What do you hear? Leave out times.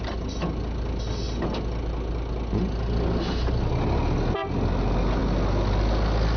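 Small forest-railway diesel locomotive running, heard from inside its cab: engine hum with clicks and knocks from the wheels and running gear.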